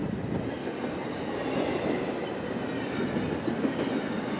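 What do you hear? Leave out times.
CSX double-stack intermodal freight train passing close by: a steady rumble of steel wheels on the rails, with recurring clatter as the well cars roll over the joints.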